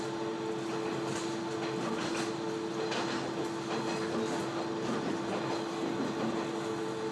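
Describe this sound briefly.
KiHa 120 diesel railcar running along the line, heard from inside the cabin: a steady engine and drivetrain hum with two held tones over a rolling rumble, and now and then a sharp click from the wheels on the track.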